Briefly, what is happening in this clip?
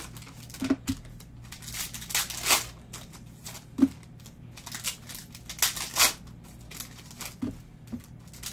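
Foil basketball trading-card packs being torn open and crinkled by hand.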